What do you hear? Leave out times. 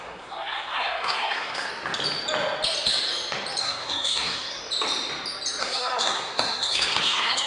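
Basketball game sounds in a large gym: a ball dribbled on the hardwood, with players and spectators calling out.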